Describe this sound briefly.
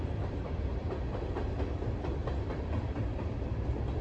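Covered hopper cars of a freight train rolling across a steel truss bridge: a steady, low rumble with the clatter of wheels over the rail joints.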